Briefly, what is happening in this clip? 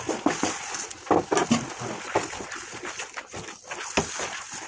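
Thick vegetable pav bhaji in a pan being stirred with a wooden spatula and mashed with a metal potato masher.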